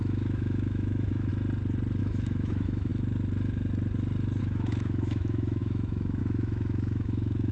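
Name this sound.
dirt bike engine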